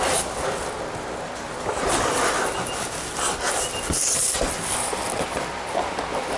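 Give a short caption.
Scattered light clicks and knocks of hands fitting lock washers and nuts onto machine screws through computer fans.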